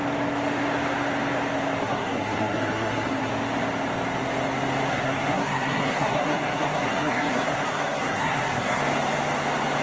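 Vehicle engines running at low speed: a steady low hum under an even hiss, the engine pitch drifting slightly partway through.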